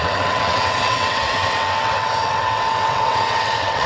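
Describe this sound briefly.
Tupolev Tu-154M airliner taxiing, its three Soloviev D-30KU-154 turbofans at low power: a steady high whine over a broad jet hiss.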